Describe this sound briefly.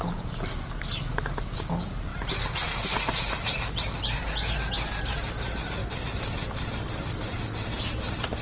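Scattered short bird chirps.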